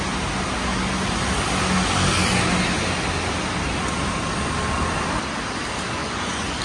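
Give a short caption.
Street traffic.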